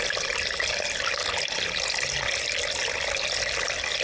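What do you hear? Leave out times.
Small mountain stream running and splashing over a rock step: a steady, unbroken rush of water.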